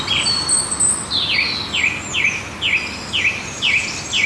Contención Island Day 49 inner northeast - Walking to the sounds of Contención Island Day 49 Monday February 22nd
The Poplars Roseworth Avenue The Grove Roseworth Crescent Roseworth Close
An unlikely haven
from the sounds of traffic
An ivy-grown wall
two pruned birch trees beyond
Birds flick through the shrubbery
The delivery man places the parcel
rings the bell
and leaves